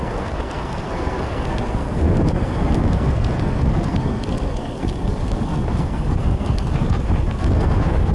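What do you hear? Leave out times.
Wind buffeting the microphone of a GoPro camera riding a high-altitude balloon payload in flight.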